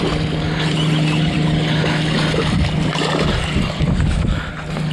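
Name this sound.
fishing reel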